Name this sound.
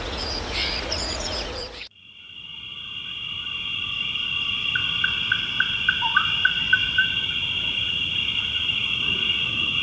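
birds and crickets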